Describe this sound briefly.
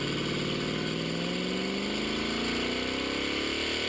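Rock racer's engine at full throttle, heard from inside the car.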